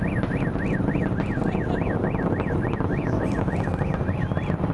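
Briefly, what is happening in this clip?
Low rumble of the Falcon Heavy's 27 Merlin engines heard from miles away. A car alarm set off by it sounds over the rumble: a short steady tone.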